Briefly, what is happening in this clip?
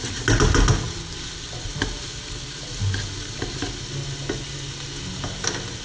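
Diced bacon sizzling as it fries in a pan.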